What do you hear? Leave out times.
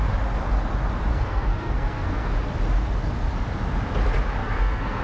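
City street traffic, cars and engines going by, heard from a moving bicycle over a steady low rumble.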